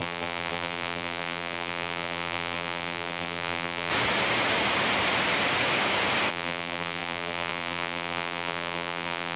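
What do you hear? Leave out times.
Heavy rain pouring down steadily onto leaves and the roof overhead, with water streaming off the roof edge, as one even, unbroken rush.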